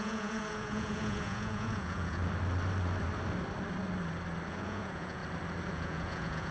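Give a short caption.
Multirotor drone's electric motors and propellers whirring steadily, several pitches wavering up and down as the motors adjust speed, over a dense rushing noise.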